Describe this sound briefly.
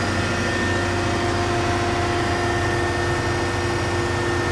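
Caterpillar 740B articulated truck's C15 diesel engine idling steadily.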